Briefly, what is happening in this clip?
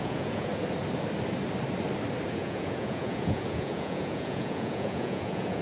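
Steady rush of water from a rocky mountain stream and waterfall.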